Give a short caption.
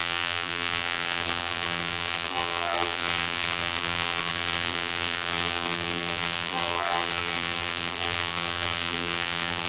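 Metal spatula stirring diced potatoes and long-bean seeds in a metal kadhai while they fry in oil, with a steady sizzle.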